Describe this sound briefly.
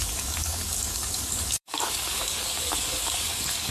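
Batter-coated bitter gourds (karela) sizzling and crackling in hot oil in a frying pan as they are turned with a spoon.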